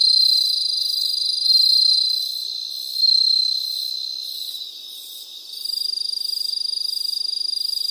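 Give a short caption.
High-pitched insect chorus.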